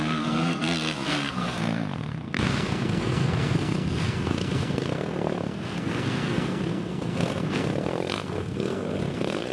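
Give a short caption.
Racing ATV (quad) engines revving hard, the pitch rising and falling with the throttle.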